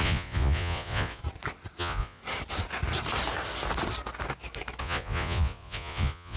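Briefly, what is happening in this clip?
Irregular rustling and crackling with many short clicks, close to the microphone.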